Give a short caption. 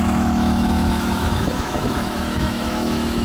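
An engine running steadily at a constant speed, a continuous hum that does not change pitch.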